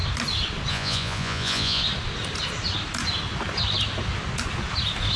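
Forearm crutches clicking on a paved path, a sharp tap every second or so as they are planted, with birds chirping in the surrounding trees and a low rumble underneath.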